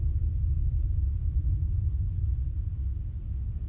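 A low, steady rumble with no other sound over it.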